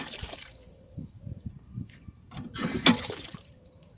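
Water running from the spout of a green metal drinking-water post onto the drain grate beneath it, in two short spurts: one at the start and another about two and a half seconds in.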